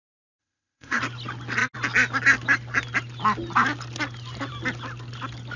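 Flock of domestic ducks quacking over and over, starting about a second in, with a steady low hum underneath.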